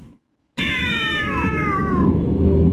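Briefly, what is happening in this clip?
Domestic cat meowing: a series of drawn-out meows that glide and waver in pitch.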